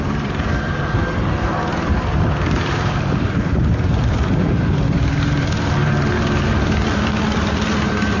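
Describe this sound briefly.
Helicopter circling overhead.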